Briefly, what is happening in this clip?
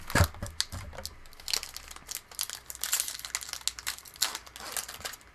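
Thin plastic crinkling and rustling with scattered light clicks: trading cards being slid into plastic penny sleeves.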